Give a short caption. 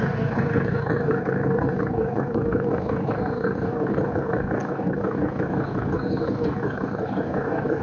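Mercedes-Benz W123 engine idling steadily while it warms up on its first start in three months.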